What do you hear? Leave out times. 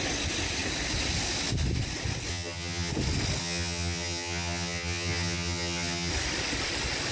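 Steady outdoor background noise: an even hiss over a fluctuating low rumble.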